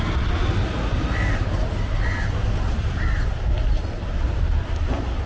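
A crow cawing three times, about a second apart, over a steady low rumble of street noise.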